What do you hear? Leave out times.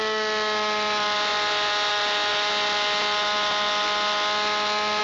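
Small combustion engine of a radio-controlled aerobatic model plane, heard from on board, running steadily at high revs as a whine with many overtones.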